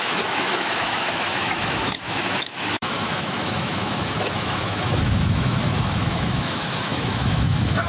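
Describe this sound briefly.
Steady hiss of traffic driving past on a wet road.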